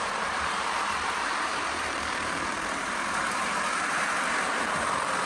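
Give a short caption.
Lionel Pennsylvania Flyer LionChief O-gauge train running laps of an oval of track.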